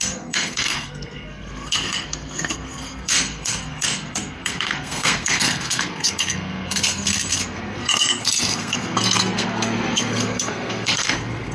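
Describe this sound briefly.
Hand hammer beating a hot steel axe head on an anvil.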